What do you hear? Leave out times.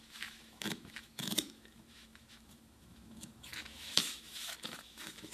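Scissors snipping through fabric and tape.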